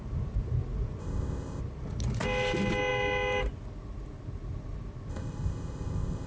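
A car horn gives one steady honk a little over a second long, about two and a half seconds in, over the low rumble of a car driving.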